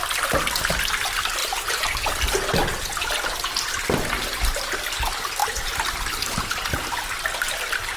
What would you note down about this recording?
Marche vers la sortie dans la grotte de Banges, changement permanent de l'acoustique suivant la forme des lieux.